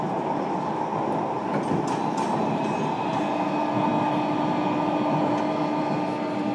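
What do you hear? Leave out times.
JR Kyushu 305 series electric train running, heard from inside the car above the brake controller: a steady rumble of wheels on rail.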